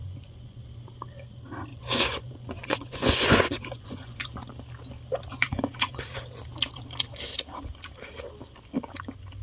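A person eating spicy noodles with chicken feet: two noisy slurps about one and a half and two and a half seconds in, then close-up chewing with many short wet clicks that die away near the end.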